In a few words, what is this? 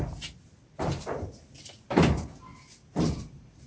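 microphone handling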